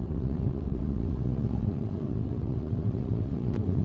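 Steady low rumble of a car driving, heard from inside the cabin, with one brief click near the end.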